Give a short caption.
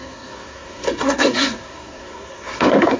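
Fillet knife sawing through whole herring, bones and all, on a plastic cutting board.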